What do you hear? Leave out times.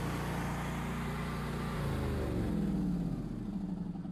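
Husqvarna YTH2348 riding mower's 23-horsepower Briggs & Stratton Intek engine cold-started.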